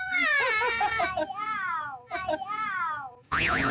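A young girl laughing and squealing in high-pitched peals that slide up and down, then a sudden loud burst of noise near the end.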